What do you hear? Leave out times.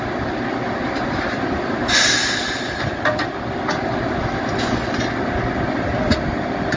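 Nordco TRIPP tie machine running steadily at work on the track.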